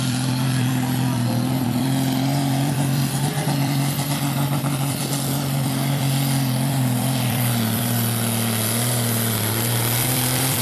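Case IH Super Stock pulling tractor's turbocharged diesel engine running flat out under heavy load as it drags the weight-transfer sled. The deep steady engine note sags a little about two-thirds of the way through, with a thin high whistle above it.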